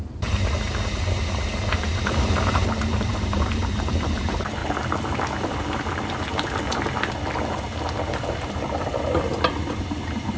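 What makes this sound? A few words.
boiling pot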